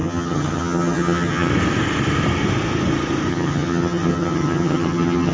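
Motorcycle engine running steadily while riding, heard from on the bike itself.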